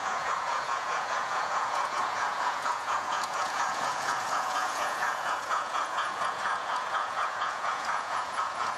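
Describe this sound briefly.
Model train running on the layout: the locomotive's small electric motor whirring steadily, with fast, regular ticking of the wheels over the track.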